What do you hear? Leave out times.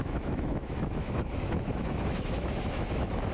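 Shane Punjab Express train running at speed: a steady rail rumble with scattered sharp clicks, and wind buffeting the microphone.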